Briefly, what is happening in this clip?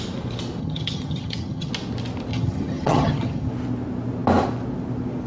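Several sharp knocks and clicks.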